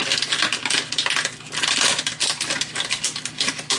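Foil wrapper of a Pokémon trading card booster pack crinkling as it is handled and opened: a dense run of quick crackles.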